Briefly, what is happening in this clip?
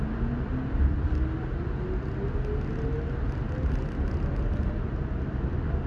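R62A subway train pulling out of a station: its traction motors whine, rising steadily in pitch as the train accelerates, over a steady rumble of the car running on the track.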